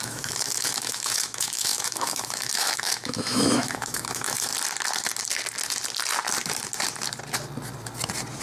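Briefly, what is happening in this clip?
A hockey card pack's wrapper being torn open and crumpled by hand.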